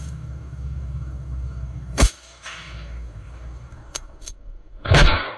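Two sharp .22 LR gunshots, about three seconds apart, firing hollow-point rounds. The second shot is slightly longer, with a brief ring after it.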